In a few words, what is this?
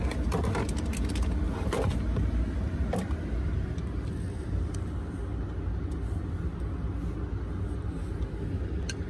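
car interior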